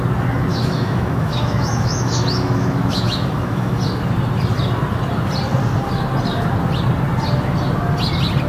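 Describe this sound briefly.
Several birds calling.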